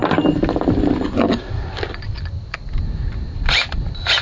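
Metallic clicking and rattling as a new drill bit is handled and fitted into a DeWalt cordless drill's keyless chuck, with a few short rasping bursts near the end.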